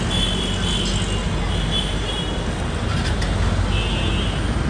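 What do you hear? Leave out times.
Steady city street traffic noise: a low rumble of motor engines running.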